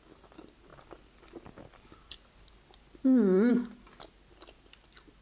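Chewing a mouthful of chicken burrito, with many faint mouth clicks. Around three seconds in comes a short hummed 'mmm' with a wavering pitch, which is the loudest sound.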